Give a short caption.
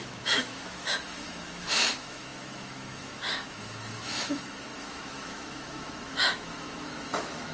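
A person breathing in short, sharp gasps, about eight of them at irregular intervals, over a faint low hum.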